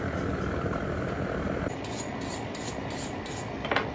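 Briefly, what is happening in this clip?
Steady mechanical running noise of commercial kitchen equipment, shifting abruptly in tone a few times.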